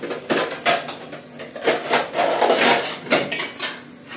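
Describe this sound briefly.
Dishes and metal plates clinking and clattering as they are handled at a sink and set into a wire drying rack, in irregular knocks and clinks, over a faint steady hum.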